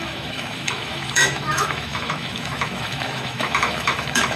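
Pork belly frying and sizzling in a sauce just thickened with cornstarch, stirred with a metal spoon in a metal pan. The spoon scrapes and clinks against the pan, with a sharp clink about one and a half seconds in and another near the end.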